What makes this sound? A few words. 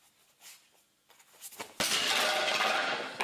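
breaking boards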